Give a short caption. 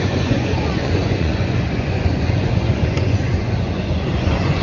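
Double-stack intermodal container well cars of a freight train rolling past: a steady low rumble of steel wheels on rail.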